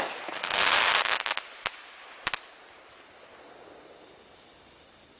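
Aerial firework bursting: a sharp bang, then about a second of dense crackling, then two more separate pops before it fades out.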